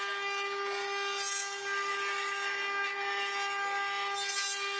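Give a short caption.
JCUT 2415-8R multi-head CNC router with rotary axes carving wood: its spindles hold a steady high whine at one pitch with overtones, over the rough rasp of the bits cutting the wood.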